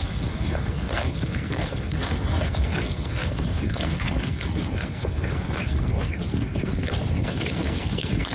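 Zwartbles ewe grazing close by, tearing and cropping grass in irregular, crisp snaps.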